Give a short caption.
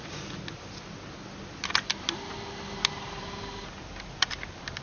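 Scattered sharp clicks and ticks over faint hiss.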